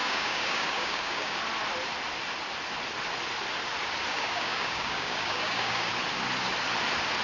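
Steady hiss of heavy rain.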